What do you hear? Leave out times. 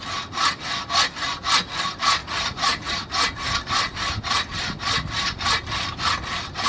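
TrailBlazer 24-inch takedown buck saw cutting through a 10-inch log. A few scattered clicks come first.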